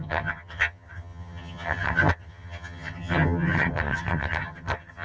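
Close-up handling noise of a drill rifle with the camera mounted on it: hands slapping, gripping and catching the rifle in sharp knocks, with wind rushing over the microphone as the rifle is swung. One rush cuts off with a knock a little past two seconds in, and a louder one comes a little past three seconds in.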